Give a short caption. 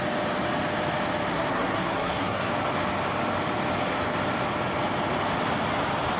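A 2000 Quasar Cool Look 6000 BTU window air conditioner (Panasonic-built) running, its fan blowing steadily with a faint steady hum, growing gradually louder.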